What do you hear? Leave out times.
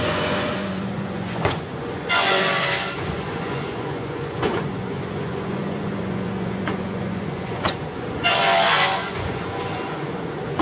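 Wood pallet saw machine running with a steady motor hum.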